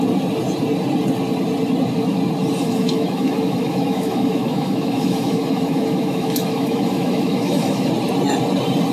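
Electric hand mixer running steadily through thick banana bread batter in a stainless steel bowl, a continuous hum with a light click or knock against the bowl near the end.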